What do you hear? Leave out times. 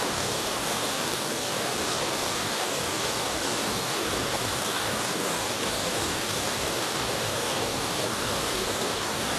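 Waterfall rushing steadily: an even, unbroken hiss and splash of falling water that holds the same level throughout.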